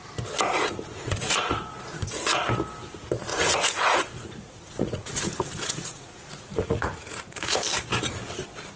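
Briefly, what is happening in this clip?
Chef's knife chopping carrots on a wooden cutting board: sharp chops come in irregular bunches, with short pauses between them as the cut pieces are moved aside.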